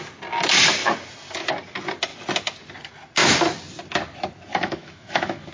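Hard plastic dash trim on a Chevy Silverado being pulled loose and handled: a string of irregular clicks, snaps and short scrapes, with a denser cluster about half a second in.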